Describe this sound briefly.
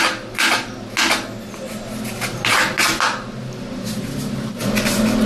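Kitchen knife chopping tomatoes on a wooden cutting board: irregular sharp knocks of the blade striking the board, some in quick runs of two or three.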